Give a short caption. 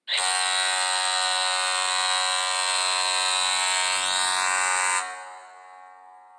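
San Jose Sharks arena goal horn.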